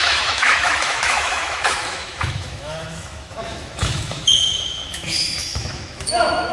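Futsal game on a gym floor: the ball thuds off feet and the floor a few times, with short high sneaker squeaks in the middle, and players calling out near the end.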